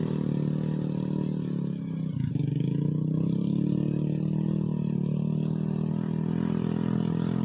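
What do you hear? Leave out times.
Off-road motorcycle engine running with a fast low putter.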